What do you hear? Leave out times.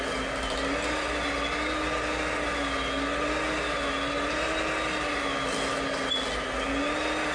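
Handheld electric mixer running steadily, its beaters whipping mashed potatoes in a steel pot. The motor's hum rises and falls slightly in pitch.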